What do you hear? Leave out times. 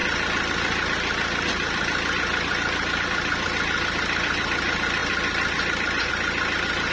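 Homemade band sawmill at work on a log of ulin (Bornean ironwood): its belt-driven diesel engine runs steadily under load, with a steady high tone over the engine noise.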